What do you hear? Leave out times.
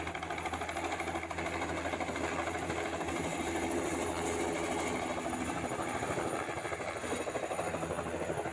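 Light helicopter's rapid rotor chop and engine, growing louder as it approaches and descends to land.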